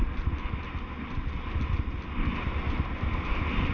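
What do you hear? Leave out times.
Mountain bike rolling fast down a dirt singletrack: steady tyre and rushing-air noise with wind buffeting a GoPro's microphone, and a few sharp thumps as the bike hits bumps.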